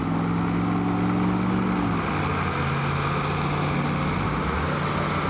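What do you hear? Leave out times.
Heavy engines idling steadily.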